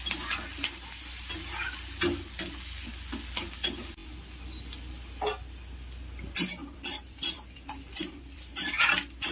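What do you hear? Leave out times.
Onions frying and sizzling in hot oil in a metal kadai, with a metal spatula scraping and clicking against the pan as they are stirred.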